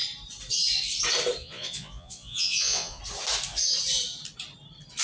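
Birds chirping in short, irregular high bursts, with dry seed mix rustling as it is scooped by hand from a plastic basin. The loudest burst comes a little over four and a half seconds in.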